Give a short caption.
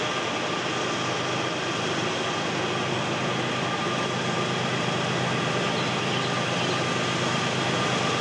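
Diesel freight locomotives approaching and growing steadily louder.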